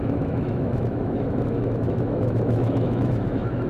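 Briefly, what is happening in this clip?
Steady road and engine noise of a car cruising at freeway speed, recorded on a camera microphone.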